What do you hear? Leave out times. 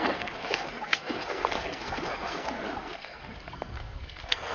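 Water sloshing and splashing from a retriever dog swimming through shallow flood water in standing corn, in short irregular splashes.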